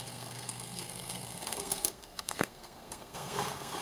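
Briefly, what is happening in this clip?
Haller striking clock movement running on a test stand, its escapement ticking at an even pace as the pendulum swings, freshly cleaned, rebushed and oiled.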